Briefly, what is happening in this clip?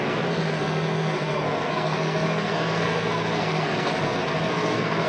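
Snowplow truck's engine running steadily under a constant wash of noise, its low hum wavering up and down in pitch now and then.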